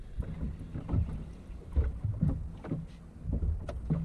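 Wind buffeting the microphone and waves slapping against the hull of a small boat at sea, in irregular low thumps.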